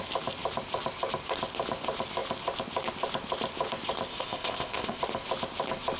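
Stevens Model Dockyard single-cylinder horizontal model steam engine running under steam: a faint, quick, even beat from each stroke, with a sharper tick about every second and a half.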